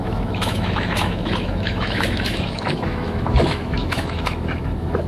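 A summer flounder splashing at the surface and being scooped into a landing net beside a kayak: short splashes of water over a steady rumble of wind on the microphone, with one thump just before three and a half seconds in.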